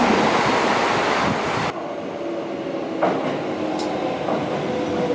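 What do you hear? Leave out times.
Keisei Skyliner (AE series) express passing through the station at speed: a loud, steady rush of wheels on rail and air.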